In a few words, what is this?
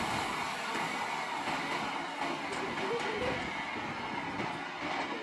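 passing train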